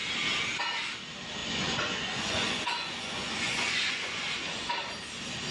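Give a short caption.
Stick-welding (SMAW) arc crackling and sizzling steadily as an electrode burns along a steel pipe joint.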